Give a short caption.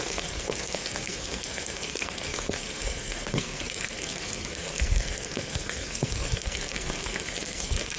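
Steady rain falling, with many separate drops striking close by over an even hiss.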